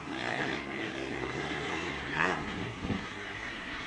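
Motocross dirt-bike engines revving, their pitch rising and falling as the bikes race over the track, with a brief louder burst about two and a half seconds in.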